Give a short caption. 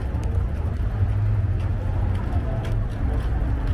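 Busy downtown street ambience: a steady low rumble of road traffic, with faint snatches of passers-by talking.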